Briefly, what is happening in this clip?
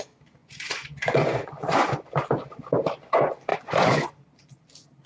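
Cardboard trading-card box being opened and foil card packs pulled out and set down on a glass counter: a run of irregular rustles, crinkles and scrapes.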